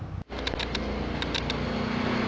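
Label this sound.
rooster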